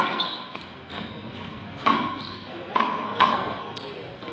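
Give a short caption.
A frontón rally.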